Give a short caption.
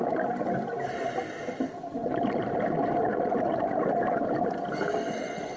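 Scuba diver breathing underwater through a regulator.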